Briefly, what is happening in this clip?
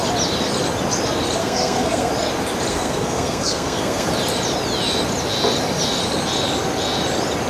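Many birds chirping and twittering, faintly, over a steady background hiss.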